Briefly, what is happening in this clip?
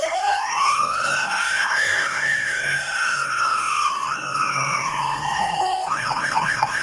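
Fire truck siren.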